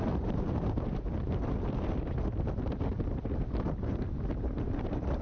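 Strong wind buffeting the microphone: a loud, continuous, deep rumble that flutters unevenly.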